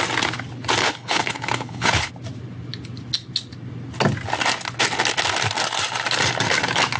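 Thin plastic parts bags being slit with a knife and handled, crinkling, with scattered clicks of small plastic building pieces tipping out, quieter for a moment in the middle.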